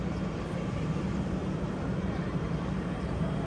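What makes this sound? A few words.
traffic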